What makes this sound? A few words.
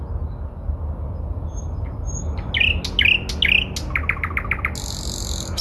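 nightingale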